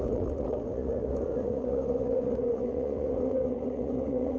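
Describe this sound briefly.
Steady wind and road rumble from riding a bicycle along a road.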